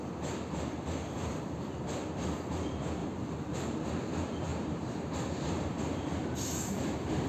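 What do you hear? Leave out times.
Freight train wagons rolling past steadily with a rhythmic clickety-clack of wheels over rail joints.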